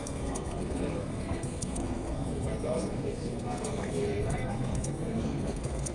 Soundscapes > Urban
marzano-5min-1
Sitting on a restaurant terrace in Budapest, background noise / chatter, some nearby traffic